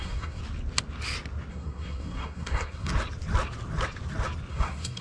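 Footsteps crunching through dry grass and brush, with irregular rustles and clicks, over a steady low rumble of wind on the microphone.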